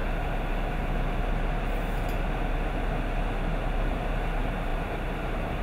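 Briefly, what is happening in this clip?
Steady background noise with no clear event in it.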